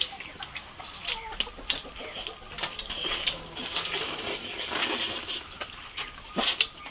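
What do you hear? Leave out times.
Chickens clucking at intervals, over scattered small clicks of chopsticks against bowls and other eating noises.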